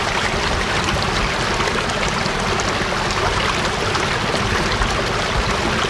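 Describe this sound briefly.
Steady rushing of river water over rapids and small cascades.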